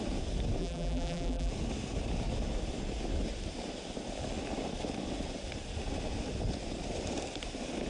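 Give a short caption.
Dog sled's runners sliding over a packed snow trail: a steady, rough rumble, mixed with wind on the microphone and a few faint ticks.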